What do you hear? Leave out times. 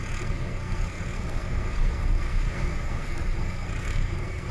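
ATV engine running steadily as the quad rides along a packed-snow trail, with a heavy low rumble and scattered knocks and rattles over bumps.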